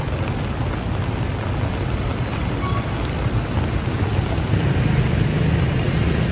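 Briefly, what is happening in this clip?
Motorbikes and cars driving through flooded streets: engines running and water splashing and surging around the wheels, over a steady wash of traffic noise.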